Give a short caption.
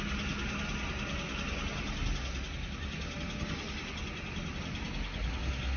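Diesel engine of heavy construction machinery running steadily.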